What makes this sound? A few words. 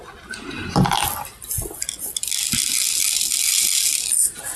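beads pouring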